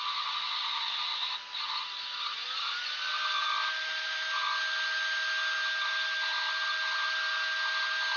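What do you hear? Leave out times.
A small bench grinder spins up.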